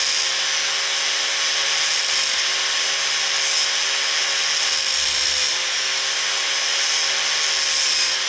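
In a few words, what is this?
angle grinder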